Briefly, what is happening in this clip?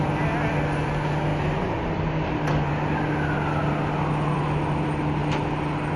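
Garbage truck's diesel engine running with a steady low hum, over street traffic noise.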